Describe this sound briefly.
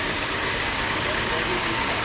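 Band sawmill running, its blade cutting lengthwise through a large teak log: a steady machine noise of motor and blade.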